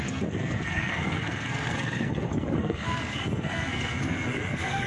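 Street traffic noise of motor engines, motorcycles and cars, at a steady level.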